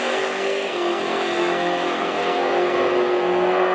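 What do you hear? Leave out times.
A 4.5-litre compound-turbo diesel with nitrous at full throttle on a drag launch. Its pitch climbs.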